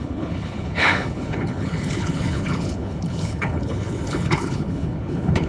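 Push-button public drinking fountain running: a thin stream of water falls from the spout and splashes onto a metal drain grate, with a brief louder sound about half a second in.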